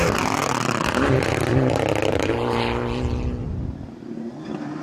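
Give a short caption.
Turbocharged four-cylinder Mitsubishi Lancer Evolution Group N rally car driven hard on gravel: the engine note climbs and drops sharply again and again through the gear changes, over the rough hiss and crunch of gravel under the tyres.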